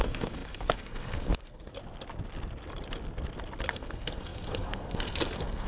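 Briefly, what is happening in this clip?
Mountain bike riding over a dry gravel and dirt track: tyres crunching over stones, the bike rattling, and wind buffeting the microphone, with sharp knocks from bumps.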